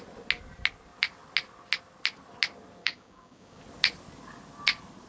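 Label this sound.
finger snap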